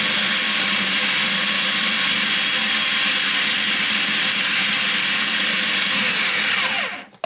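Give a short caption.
Electric food processor motor running steadily under load, its mixing attachment working minced meat, onion and bread into sausage meat.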